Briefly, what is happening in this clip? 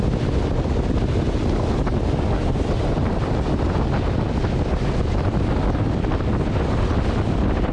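Water rushing and splashing off the bow of a Jeanneau Merry Fisher 895 motorboat underway at sea, with heavy wind buffeting the microphone.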